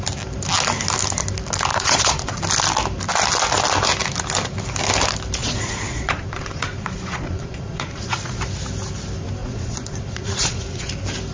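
Clear plastic shrink-wrap being torn and peeled off a CD jewel case: a run of dense crinkling and crackling lasting about five seconds, then a few faint clicks of handling.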